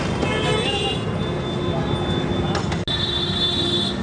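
Busy street traffic with a vehicle horn sounding, steady and high, over the last second, and voices in the background.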